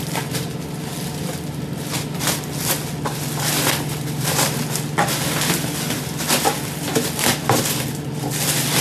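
Clear plastic wrapping crinkling and rustling in irregular bursts as a chair seat is handled and unwrapped, over a steady low hum.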